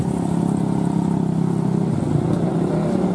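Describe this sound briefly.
Heavy diesel trucks, a UD cargo truck and a Mitsubishi container truck, running steadily as they move slowly along a road, with motorcycle engines passing close by.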